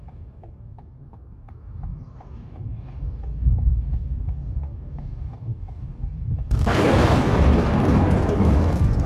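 Low road rumble inside a moving car, with a light ticking about three times a second. About six and a half seconds in, heavy rain and wind noise on the car suddenly become loud as it drives through a downpour.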